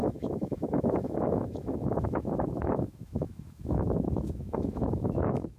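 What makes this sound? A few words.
footsteps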